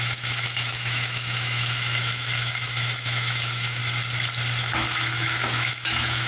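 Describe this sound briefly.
Pork strips sizzling in hot cooking oil in a pot, being browned, while a wooden spatula stirs and scrapes them around the pan with frequent short scrapes and knocks.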